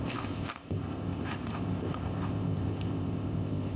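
A baseball bat striking a practice ground ball: one sharp knock under a second in, then a few fainter knocks, over a steady low outdoor hum.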